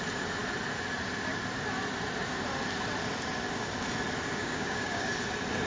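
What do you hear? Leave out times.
Airbus A380's jet turbines running: a steady high whine over a loud, even rush of noise.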